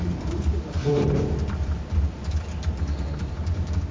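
Low, steady hum of a conference hall's sound system with scattered small clicks, and a brief low murmured voice about a second in.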